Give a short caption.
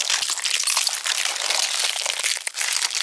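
Ants swarming and chewing, close-miked: a dense, unbroken fine crackling and crinkling, high and dry, at an even level throughout.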